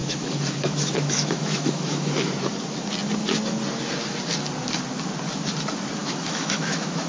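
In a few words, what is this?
scissors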